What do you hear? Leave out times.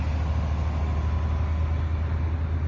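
Engines of antique farm tractors, a large John Deere among them, running steadily as the tractors drive past one after another.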